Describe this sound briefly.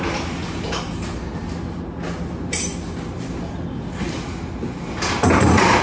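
Small knocks and clicks.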